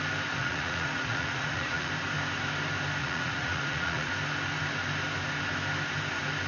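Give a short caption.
Steady low hum and hiss, with a thin constant whine above it, unchanging throughout.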